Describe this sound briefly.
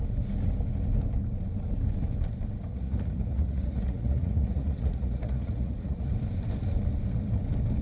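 Steady low wind buffeting on the microphone mixed with road rumble during a fast downhill ride.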